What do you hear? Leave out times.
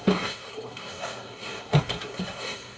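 Muffled, indistinct voices of people talking out of view, with scattered knocks and clicks.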